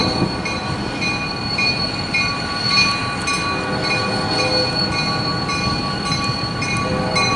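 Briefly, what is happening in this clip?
EMD GP40-2 diesel locomotive rolling slowly with a freight train while a bell rings steadily in a fast, even rhythm.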